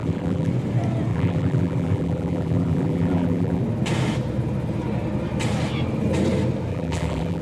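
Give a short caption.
A big truck engine running at low revs, its pitch shifting now and then.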